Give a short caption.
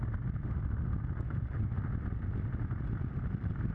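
Freefall wind rushing loudly over the camera's microphone, a steady, dense rush of air.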